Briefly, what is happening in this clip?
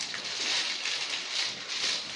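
A small clear plastic bag of screws crinkling and rustling continuously as it is handled and worked open by hand.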